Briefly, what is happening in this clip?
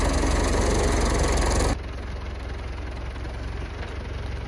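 Tractor engine running steadily as its front loader works a felled log.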